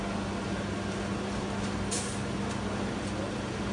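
Bakery dough machine and oven running with a steady, even hum. A brief hiss comes a little over two seconds in.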